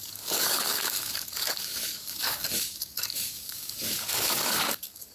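Dry fallen leaves crackling and rustling in irregular bursts as a hand reaches through the leaf litter and picks a mushroom.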